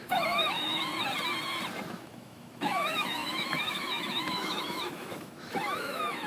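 Battery-powered John Deere ride-on toy tractor's electric drive motors and gearbox whining in three runs of about two seconds, each starting abruptly, the pitch wavering as the tractor drives over bumpy grass.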